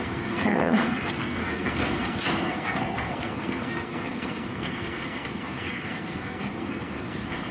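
Felt-tip marker writing on paper: faint, irregular scratching strokes as letters are written. A brief murmur of voice about half a second in is the loudest moment.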